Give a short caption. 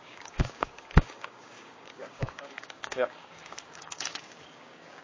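Footsteps and the knocking and rustling of gear against a chest-worn body camera as its wearer moves.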